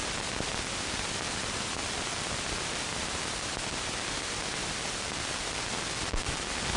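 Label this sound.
film soundtrack noise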